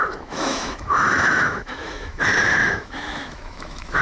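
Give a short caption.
Mountain biker breathing hard from exertion.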